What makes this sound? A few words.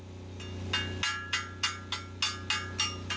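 chipping hammer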